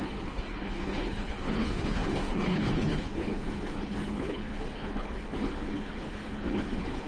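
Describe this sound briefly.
Inside the motor car of a JR East E217-series electric train, the Mitsubishi IGBT VVVF inverter and MT68 traction motors whine in steady and gently shifting tones as the train pulls away from a platform. As it runs on, the wheels rumble and clatter over rail joints and points.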